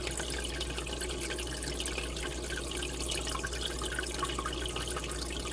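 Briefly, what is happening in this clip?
Aquarium air bubbler sending a steady column of bubbles up through the water, a continuous bubbling and trickling water sound. A steady low hum runs underneath.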